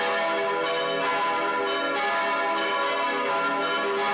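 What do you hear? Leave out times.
Full peal of four swinging bronze church bells tuned e′, gis′, h′ and cis′, cast in 1949 by the A. Junker foundry of Brilon, heard close up inside the bell chamber: clapper strikes overlap continuously in a loud, dense wash of ringing tones.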